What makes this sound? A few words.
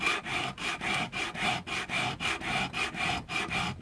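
sandpaper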